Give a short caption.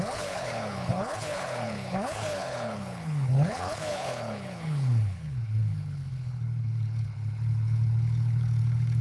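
Porsche 991.2 GT3's 4.0-litre flat-six, fitted with Dundon long-tube headers and a "Loud" centre muffler with the exhaust valves held open, idling loudly and steadily.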